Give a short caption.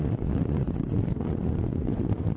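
Wind buffeting a foam-wrapped helmet microphone on a moving motorcycle: a steady, loud, low rumble with the bike's running and road noise underneath.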